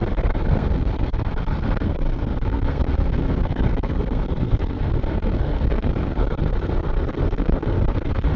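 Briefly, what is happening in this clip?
150 cc single-cylinder motorcycle engine running hard while riding at speed.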